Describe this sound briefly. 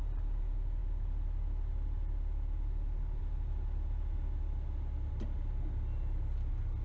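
Western Star dump truck's diesel engine and road noise heard from inside the cab while driving, a steady low rumble.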